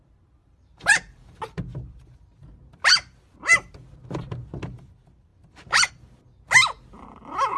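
Chihuahua puppy barking in short, high-pitched yaps, about ten of them starting half a second in, with a longer wavering call near the end.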